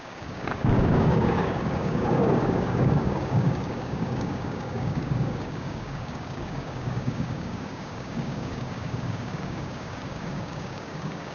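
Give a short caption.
Rain sound recording: steady rainfall.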